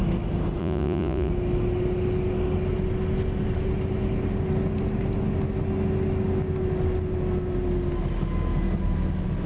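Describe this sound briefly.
Scania coach running at cruising speed, its engine drone and road noise heard from a seat near the rear of the passenger cabin.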